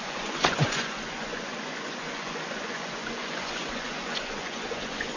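A small, shallow stream running steadily over stones, with a couple of short knocks about half a second in.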